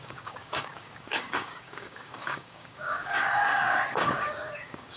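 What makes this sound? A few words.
rooster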